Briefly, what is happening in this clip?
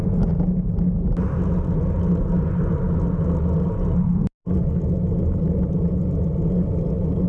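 Steady wind noise on a bicycle-mounted camera's microphone while riding a road bike at speed.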